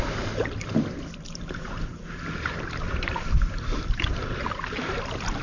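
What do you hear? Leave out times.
Kayak paddling: the paddle dipping and water sloshing along the hull.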